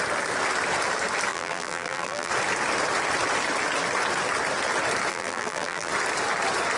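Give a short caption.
A large audience applauding steadily: dense clapping from many hands with no break.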